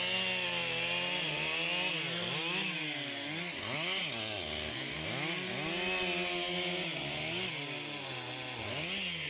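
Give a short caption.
Stihl MS 362 two-stroke chainsaw cutting through logs, its engine pitch repeatedly dipping as the chain bites into the wood and climbing back up between cuts.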